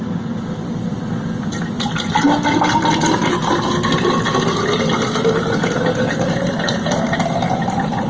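Honey-and-water mead must poured from a glass gallon jug into a tall, narrow hydrometer test jar, starting about one and a half seconds in. The pour rises steadily in pitch as the jar fills.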